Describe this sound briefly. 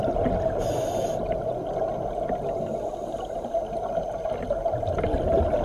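Scuba diving heard underwater through a camera housing: a steady low hum.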